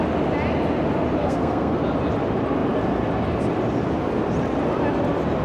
Glockenschlag. Am Schluss ein Männerchor.
Museumstrasse, Zürich, Switzerland, 15 June 1998